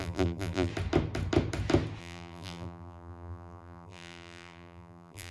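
The small tactile learning button on a KR3001 RF relay receiver module is clicked six times in quick succession, about two to three presses a second, to set the module's pairing mode. A soft rustle follows, and two more sharp clicks come near the end.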